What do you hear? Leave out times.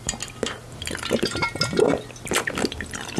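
Close-miked drinking from a clear glass hammer-shaped bottle: liquid sloshing and trickling through the glass handle.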